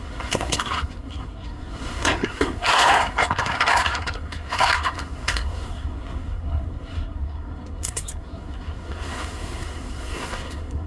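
A series of clattering knocks and scrapes of hard objects being handled, loudest about two to three seconds in, over a steady low hum.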